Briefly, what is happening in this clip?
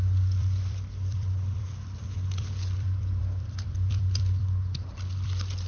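Footsteps crunching and crackling through dry leaf litter and twigs on a forest floor, with a steady low hum underneath.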